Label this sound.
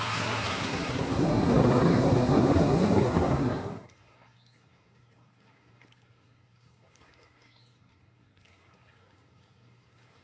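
outdoor ambience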